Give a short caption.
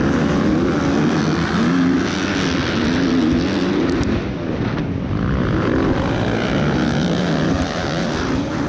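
Motocross dirt bike engine heard close up from onboard, revving up and dropping back repeatedly as the rider works the throttle and gears, with other dirt bikes running just ahead.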